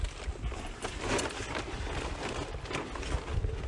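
Footsteps on dirt and conifer-needle litter, irregular and soft, with light knocks and rustles from a carried canvas bag of traps.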